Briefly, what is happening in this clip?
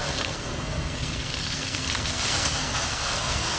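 Steady outdoor ambience dominated by a low rumble, the kind of wind buffeting on the microphone or distant traffic that a walking camera picks up.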